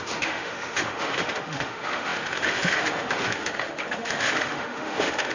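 Stiga table hockey game in fast play: a dense, irregular clatter of clicks and knocks as the rods are pushed and twisted and the plastic players strike the puck and the boards.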